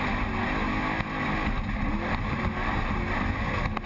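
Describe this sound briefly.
Engine of a Jimco Class One off-road race car running hard, heard from inside the cockpit, its pitch rising and falling as the driver works the throttle, over a constant loud rush of noise.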